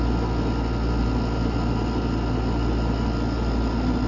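Steady low background hum with a faint even hiss: room tone, with no distinct events.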